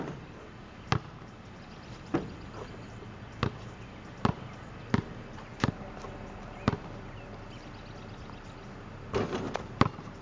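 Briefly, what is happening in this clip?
Basketball bouncing on a concrete driveway: sharp, irregular smacks, about fifteen in all.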